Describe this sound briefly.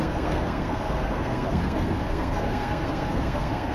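Chuo Line electric train running at speed, heard from inside a passenger car: a steady rumble of wheels on rails with a faint steady whine.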